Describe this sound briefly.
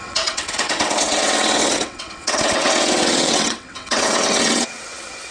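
Wood lathe running a spindle blank at about a thousand rpm while a roughing gouge cuts it round.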